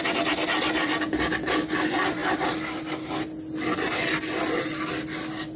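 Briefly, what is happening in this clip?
Plastic glue bottle squeezed, its nozzle dragged across an MDF panel while laying beads of glue.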